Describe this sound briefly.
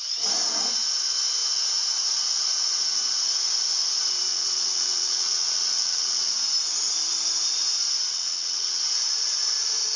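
Makita 18V cordless drill boring a bolt hole down through pine timber.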